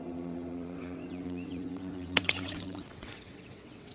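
A distant motor running steadily, a drone of several low pitches that cuts off about three seconds in. A sharp click, the loudest sound, comes just before it stops, with faint bird chirps above.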